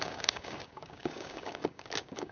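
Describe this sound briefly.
A plastic camp cooler and a glass beer bottle being handled: a string of clicks, knocks and clinks.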